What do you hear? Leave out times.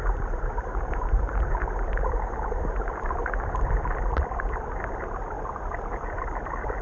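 Muffled rush of moving stream water heard through a submerged camera, with a steady low rumble and many small crackles and ticks.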